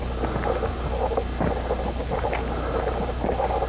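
Steady low hum and hiss, with a few faint scattered ticks and clicks.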